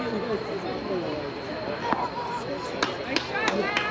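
Several people talking at once, indistinct and overlapping. A quick run of sharp clicks comes near the end.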